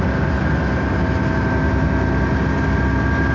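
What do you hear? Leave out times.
Diesel bus engine and drivetrain running steadily under way, heard from inside the bus, with a low rumble and a steady whine that shifts slightly in pitch.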